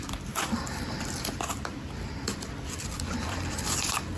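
Small cardboard blind-bag box and its foil packet being handled and opened: light rustling with a few scattered sharp ticks, the loudest about four seconds in.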